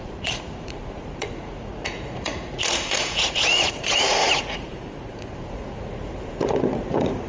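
Cordless power tool spinning the crankshaft bolt out of the front of the engine: a couple of short runs with a motor whine that rises and falls, about three seconds in. A few metal clinks near the end.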